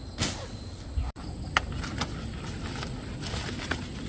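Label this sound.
strokes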